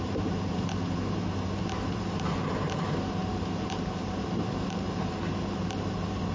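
Steady low hum of room tone, with a faint regular tick about once a second from a wall clock.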